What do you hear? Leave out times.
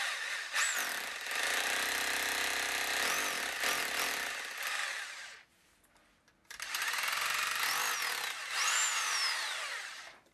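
Corded Makita rotary hammer drill boring into a plaster wall in four long bursts with short pauses between them. Its motor whine rises and falls through each burst.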